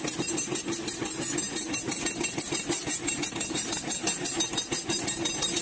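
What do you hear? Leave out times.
Radiator core assembly machine running.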